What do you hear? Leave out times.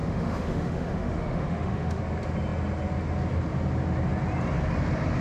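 Compact track loader's diesel engine running steadily under load while it works a tree shear.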